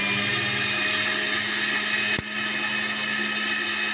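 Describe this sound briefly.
Electric blender motor running steadily, whipping milk, ice and coffee into a frothy cold coffee.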